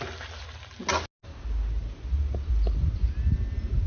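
A spatula stirring cooked ridge gourd sabzi in a kadhai, with a light sizzle and a sharper scrape about a second in. The sound then cuts off and a low rumble follows.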